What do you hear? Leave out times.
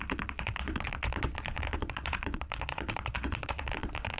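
Fast two-handed typing on a Next Time 75 keyboard with lubed Durock Moss linear switches, PBT keycaps, an aluminium plate and PE foam and tape mods.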